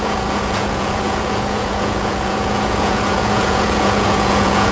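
Steady machinery noise of a running waste-distillation plant: an even hiss under a constant low hum, with a couple of fainter steady tones above it.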